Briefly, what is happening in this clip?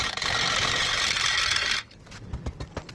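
Bowl gouge cutting into a large blue pine bowl blank spinning on a wood lathe: a loud scraping, hissing cut that comes and goes, broken by many short pauses where the tool lifts off the wood.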